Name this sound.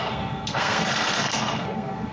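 RC car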